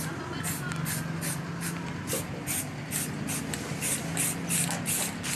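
Aerosol spray paint can hissing in short repeated bursts as paint is sprayed onto a metal motorcycle frame.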